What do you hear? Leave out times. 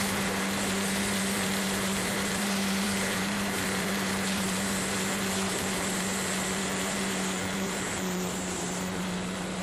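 Onboard sound of a small electric RC model airplane's motor and propeller running steadily with wind rush over the airframe.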